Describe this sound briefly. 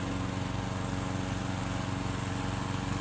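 Gasoline engine of a remote-controlled tracked lawn mower running steadily while the mower works through tall grass.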